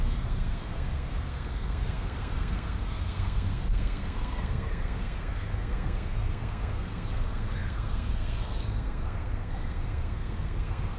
Construction Sound, Birds sound, Traffic Sound, Environmental sounds
Please turn up the volume
Binaural recordings, Zoom H4n+ Soundman OKM II
24 February, ~14:00